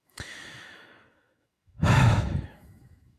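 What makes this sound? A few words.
sigh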